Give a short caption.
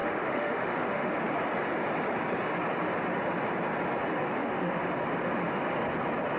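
Zillertalbahn diesel railcar running along the narrow-gauge line, a steady loud rumble of engine and wheels on rail heard from on board.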